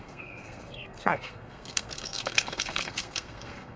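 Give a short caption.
A dog's collar tags jingling.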